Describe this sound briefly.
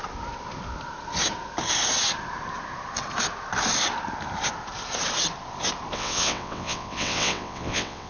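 Putty knife scraping and spreading cementitious base coat onto EPS foam board, filling the countersunk windlock fasteners flush with the foam.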